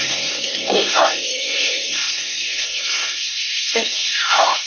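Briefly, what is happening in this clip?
Cooked rice sizzling in hot ghee in a non-stick kadai while a wooden spatula stirs and tosses it to break up lumps, with a steady sizzle and a few louder scrapes of the spatula through the rice and against the pan.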